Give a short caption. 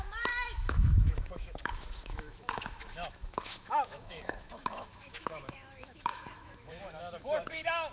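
Pickleball paddles striking a plastic ball during doubles play.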